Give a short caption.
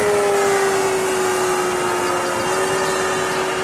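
Electric RC P-47's Turnigy 4260 brushless motor and propeller whining in flight.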